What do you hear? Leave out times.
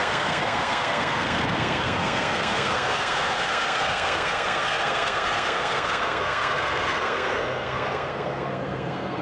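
Boeing 737-800's CFM56-7B jet engines on the landing rollout.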